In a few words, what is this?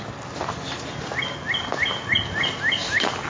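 bird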